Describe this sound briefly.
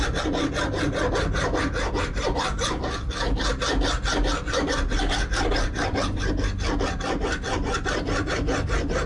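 A flat abrasive stone rubbed back and forth by hand on a steel bearing ring from a mill spindle, to take off high spots and a burr. Fast rubbing strokes.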